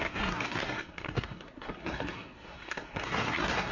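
Paper packaging rustling and crinkling in irregular bursts as a trainer is handled and lifted out of its box, louder at the start and again near the end.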